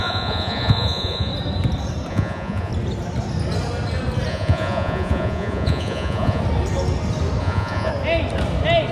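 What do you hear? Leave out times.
Basketball bouncing on a hardwood gym floor as players dribble, the bounces echoing in a large hall. Voices from the court and sidelines run underneath, with a few short high-pitched squeaks.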